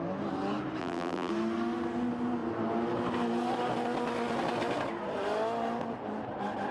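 Two drift cars sliding in tandem, engines revving hard and held high, the pitch swinging up and down as the drivers work the throttle, over the hiss and squeal of tyres spinning sideways.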